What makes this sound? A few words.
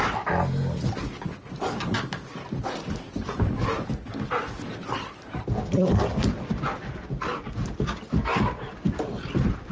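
dog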